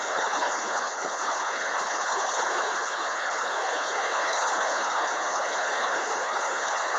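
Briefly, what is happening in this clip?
Rapids of a small river rushing and splashing around a kayak, a steady loud whitewater rush that swells and eases slightly.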